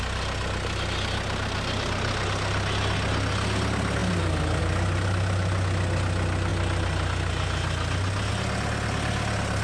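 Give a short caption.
A UTB Universal tractor's diesel engine running steadily.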